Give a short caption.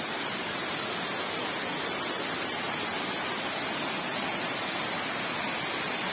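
Shallow rocky stream rushing steadily over boulders and small rapids: an even, continuous water noise.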